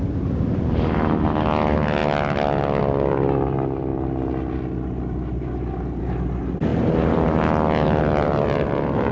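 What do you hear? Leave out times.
Radial-engined warbirds (T-6 Texans and BT-13 Valiants modified to look like Japanese Zeros, Kates and a Val) make low passes one after another.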